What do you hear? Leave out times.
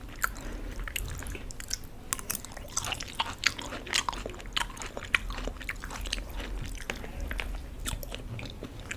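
Close-miked chewing of a mouthful of Maggi instant noodles and macaroni: many small wet clicks and smacks of the mouth.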